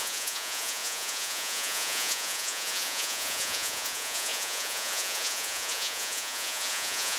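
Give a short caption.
Steady rain pouring down, an even hiss of drops hitting the ground, leaves and wet paving.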